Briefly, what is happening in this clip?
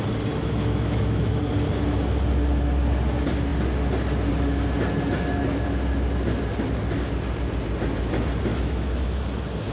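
2M62U diesel locomotive passing under power with a freight train: the steady drone of its two-stroke 14D40 V12 diesel engines, with the wagons' wheels clacking over the rail joints.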